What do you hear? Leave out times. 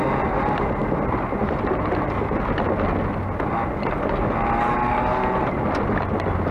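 A car engine under hard acceleration on a dirt course. Its pitch climbs several times as it revs up and falls back, over a constant rumble of tyres and wind, with scattered sharp knocks from the car bouncing over the rough ground.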